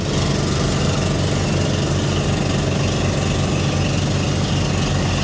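Boat engine running steadily: a low, even drone with a steady hiss over it.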